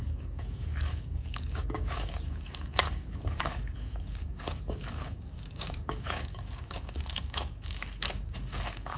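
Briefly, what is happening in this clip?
Hands kneading and shaping soft yeast bread dough in a glass bowl: faint, irregular clicks and crackles over a low steady hum.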